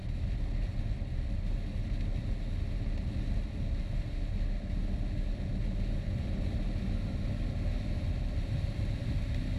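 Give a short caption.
A vehicle travelling along a road.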